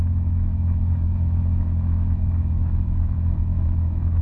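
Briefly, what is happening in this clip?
ATV engine running steadily as it drives along a dirt track, a loud low drone.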